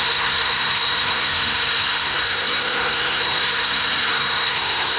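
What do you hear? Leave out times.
Handheld rotary tool running with a polishing bit against a metal lock shackle.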